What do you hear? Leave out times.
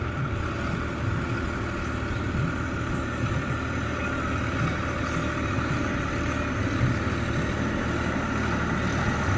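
Sonalika 745 tractor's diesel engine running steadily under load as it pulls an implement through a flooded, muddy field.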